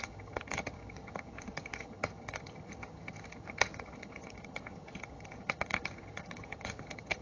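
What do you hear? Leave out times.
Wood campfire burning and crackling, with frequent irregular sharp pops and a few louder snaps.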